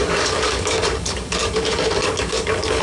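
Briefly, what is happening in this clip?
Small letter pieces clicking and rattling against each other in irregular bursts as someone rummages through them by hand to pick out the next one.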